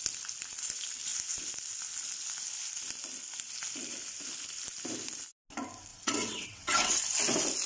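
Halved tomatoes and chillies sizzling steadily in hot oil in a frying pan. After a brief dropout about five seconds in, a metal spatula scrapes and stirs them around the pan in repeated strokes.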